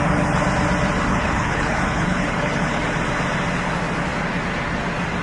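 Freight train's box wagons rolling past: a steady rolling noise of steel wheels on rails that slowly gets quieter.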